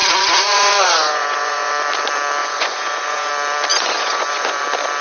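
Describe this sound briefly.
Walk-behind stump grinder's small gasoline engine running at high speed while its cutter wheel grinds into a stump.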